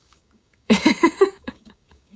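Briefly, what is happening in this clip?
Paper pages of a spiral-bound diary being turned and handled: scattered soft rustles.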